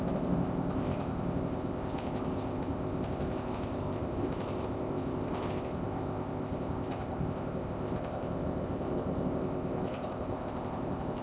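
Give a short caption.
Ride noise inside a 2008 Mercedes-Benz O530G Citaro facelift articulated bus under way: a steady low drivetrain and road rumble with whining tones that slowly rise and fall in pitch, and scattered light rattles.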